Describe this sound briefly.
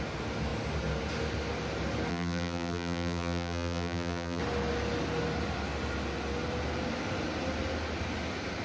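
Diesel multiple unit pulling out past the platform of an underground station.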